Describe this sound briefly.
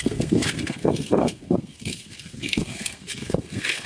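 Hands rubbing wet spice paste into the skin of a whole raw pangasius fish, making irregular wet squishing and slapping sounds with small clicks.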